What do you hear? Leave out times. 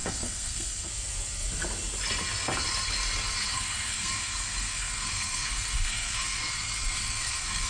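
A few knocks and clicks from handling the plastic-decked lawnmower and its oil-drain tube as it is tipped to drain the last of the engine oil, over a steady hiss.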